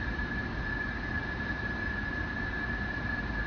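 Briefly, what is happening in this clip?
Steady mechanical hum of a parking garage, a constant high whine over a low rumble, with no distinct knocks or changes.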